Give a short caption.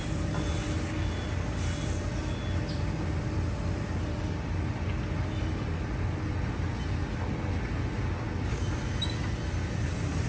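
Six-sided CNC drilling machine running in a wood-panel workshop: a steady, loud mechanical hum and rumble with a faint held tone, broken now and then by short hisses and light ticks.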